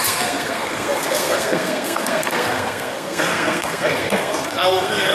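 Indistinct chatter of several people in a reverberant sports hall, with a few short, sharp clicks scattered through it and one voice standing out near the end.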